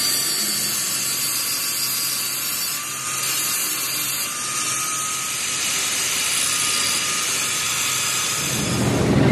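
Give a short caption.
Handheld angle grinder with an abrasive disc grinding steel on a crankshaft web, dressing down the weld repair of a crack. The sound is a steady high-pitched grinding hiss over a faint, slightly wavering motor whine.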